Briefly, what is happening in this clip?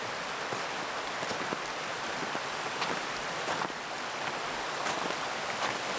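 Rushing creek water, a steady hiss that grows gradually louder, with a few short clicks scattered through it.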